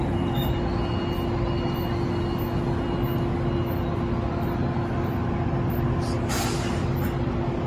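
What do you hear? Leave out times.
Kawasaki M8 electric multiple-unit train standing at the platform, its onboard equipment running with a steady hum over a low rumble.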